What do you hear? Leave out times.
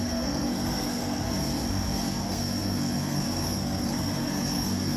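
NASA Super Guppy's four Allison T56 (501-D) turboprop engines running as it taxis close by. The propellers make a loud, steady drone under a constant high-pitched turbine whine.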